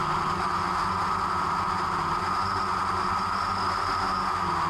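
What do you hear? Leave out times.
Drone's propellers and motors humming steadily in flight, picked up by the drone's own onboard camera microphone.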